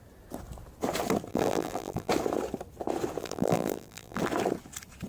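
Rummaging through a cardboard box of firecrackers: tubes and packets clattering and rustling against each other and the cardboard in irregular knocks, starting about half a second in.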